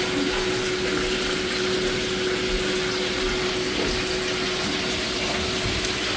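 Steady faint hiss with a low steady hum underneath: kitchen background noise.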